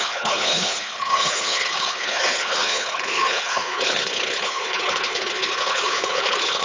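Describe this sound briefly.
Dirt bike engine revving unevenly under load as the bike is climbed over a boulder.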